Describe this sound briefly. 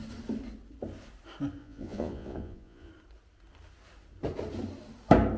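A series of knocks and scrapes.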